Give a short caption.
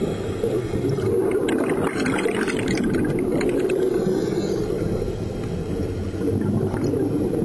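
Muffled underwater rumble picked up through a dive camera's housing, with bursts of bubbling from divers' regulators several times.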